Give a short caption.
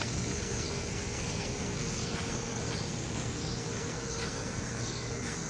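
Outdoor ambience under a stormy sky.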